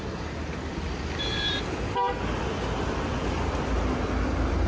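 Steady road traffic noise with a faint horn, then one short, loud vehicle horn toot about two seconds in.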